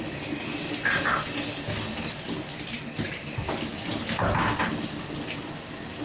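Kitchen tap running into a stainless steel sink while dishes are washed by hand, with a few knocks and clinks of dishes, the loudest about four and a half seconds in.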